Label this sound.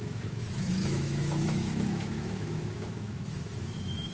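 background rumble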